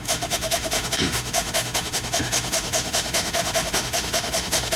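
A cucumber being grated on a metal box grater in quick, even rasping strokes, about five a second.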